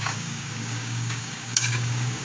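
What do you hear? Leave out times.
Metal ladle stirring and tossing rice noodles in a metal wok, with scattered scrapes and knocks against the pan.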